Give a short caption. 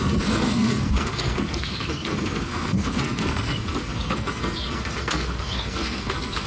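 Rustling and bumping from a hinged plywood box lid being lifted and hooked up on webbing straps with S-hooks.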